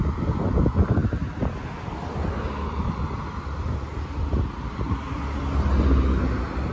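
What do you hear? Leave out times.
Road traffic: cars driving past.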